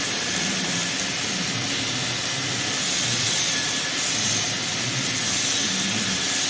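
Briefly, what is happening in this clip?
An automated pipe-welding machine running a MIG arc around a pipe's circumferential seam, throwing spatter: a loud, steady machine noise with arc hiss, unbroken throughout.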